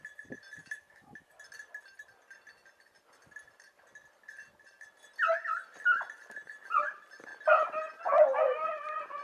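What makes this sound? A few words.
beagle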